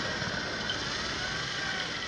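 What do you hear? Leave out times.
Electric deep-drop fishing reel's motor and gears whining as it winds line in, the pitch swelling up and down again and again, over a steady hiss.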